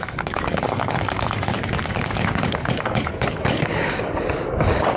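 Gunfire from the ground at a helicopter: a dense, irregular crackle of cracks.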